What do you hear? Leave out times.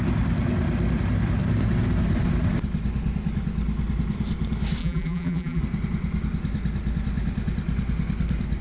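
Bajaj Pulsar NS200's single-cylinder engine idling steadily through an Akrapovic slip-on exhaust fitted with a dB killer.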